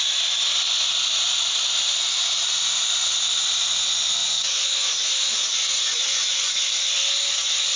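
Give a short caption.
Angle grinder grinding a spring-steel machete blade: a steady, high grinding noise.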